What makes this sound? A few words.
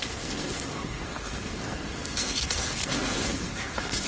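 crochet hook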